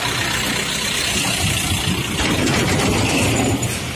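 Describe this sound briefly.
Motor vehicle engines running on a road: a steady low engine hum.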